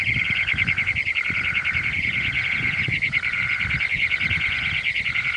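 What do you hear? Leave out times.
Great Plains toad calling: one long, rapid, unbroken trill.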